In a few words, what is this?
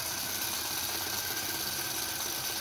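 water pump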